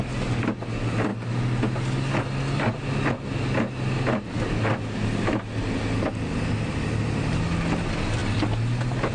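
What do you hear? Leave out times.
Old Nissan Patrol's engine running under load, heard from inside the cabin, with repeated knocks and rattles as the four-wheel drive jolts over a rough snowy track. The engine note climbs gently.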